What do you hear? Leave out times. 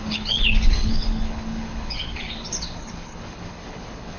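Small songbirds singing: scattered high chirps and two drawn-out trills.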